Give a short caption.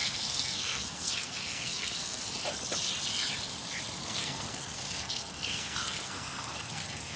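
Hand-pump foam sprayer hissing steadily as it sprays foam onto a car wheel, slowly getting quieter.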